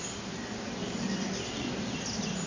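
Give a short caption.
Outdoor ambience with a small bird chirping.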